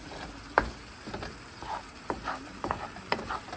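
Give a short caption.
Wooden spoon stirring vegetables frying in a skillet: a steady sizzle with frequent knocks and scrapes of the spoon against the pan.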